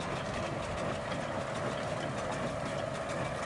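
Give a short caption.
A John Deere 6110 tractor pulling an International Harvester 440 small square baler and a McConnel bale packer while baling straw.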